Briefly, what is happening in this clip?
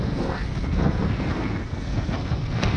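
Wind rushing over the microphone of a camera skiing downhill, growing louder as speed builds, with several swishes of skis turning on packed snow.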